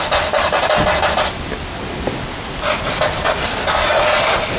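Charcoal stick scratching faintly on drawing paper in short strokes, with a brief pause in the middle.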